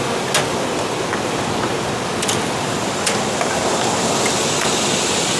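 Steady buzzing of a colony of honey bees around an opened hive, with scattered sharp clicks, about ten, at irregular times.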